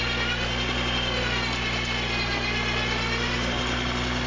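Vehicle engine running at a steady speed under load, with a higher whine that slowly rises and falls in pitch.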